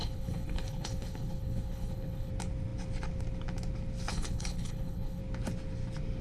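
Handling noise from a trading card being slid into a clear plastic sleeve and card packs being touched: scattered soft clicks and rustles at irregular times, over a faint steady hum.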